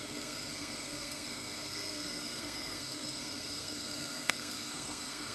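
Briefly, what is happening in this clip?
Kitchen tap running a thin stream into a stainless steel sink: steady splashing hiss.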